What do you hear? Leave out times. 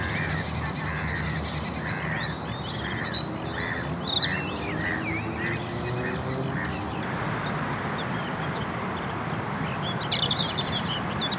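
Wild birds calling and chirping over a steady outdoor hiss.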